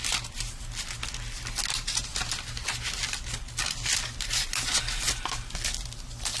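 Plastic-sleeved die packs and their card backings crinkling and rustling as they are handled and shuffled, with scattered sharp clicks and taps.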